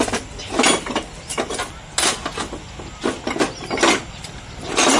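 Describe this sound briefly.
Metal tools clanking and clinking as they are rummaged through and pulled out of a tractor's steel toolbox: a string of irregular knocks.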